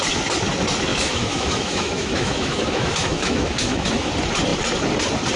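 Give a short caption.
Train running along the track, its wheels clicking over the rail joints with a steady rumble underneath.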